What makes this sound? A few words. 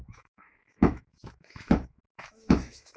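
child voice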